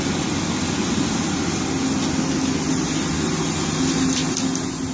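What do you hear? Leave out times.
Hidromek HMK300LC-3 crawler excavator's diesel engine running under working load. Its pitch steps up and down as the load changes.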